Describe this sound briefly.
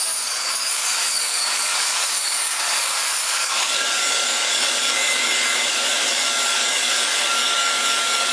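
Makita sliding compound miter saw cutting kerfs into a melamine insert, with its dust extractor running steadily throughout.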